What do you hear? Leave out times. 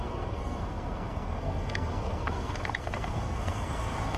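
City traffic heard from a moving bicycle, with wind rumbling on the camera microphone throughout.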